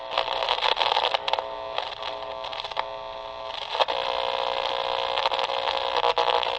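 Crystal radio played through a small amplifier speaker: static hiss with a steady buzzing hum and scattered crackles and clicks as the foil tuner slides along the coil, getting louder about halfway through. Some signal is being picked up but no clear station.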